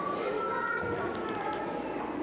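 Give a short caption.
Indistinct background chatter of several voices.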